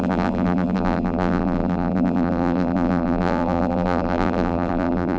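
X-PRO Fiji 200cc scooter's engine running while riding along a dirt path, its pitch shifting up and down with the throttle over a steady low rumble.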